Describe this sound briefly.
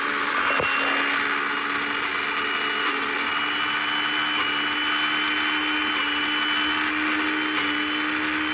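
Countertop blender chopping garlic.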